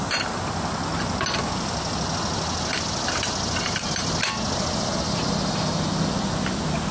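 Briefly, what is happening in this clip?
Sharp metallic clinks, irregular and scattered, as a steel lug nut wrench with a pipe slipped over it for leverage is fitted onto and turned against a car wheel's lug nuts to loosen them.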